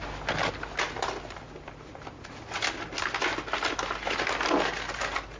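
Irregular crinkling and rustling of something being handled, in a run of sharp crackles and clicks that is densest in the second half.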